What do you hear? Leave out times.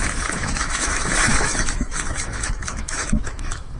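Clear plastic wrapping crinkling and crackling as it is handled and pulled off breaded veggie patties by hand.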